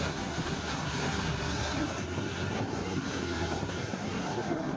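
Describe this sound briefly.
Fiat 640 tractor's four-cylinder diesel engine running hard and steadily under heavy load, its rear wheels sunk in deep mud while it drags a felled tree trunk.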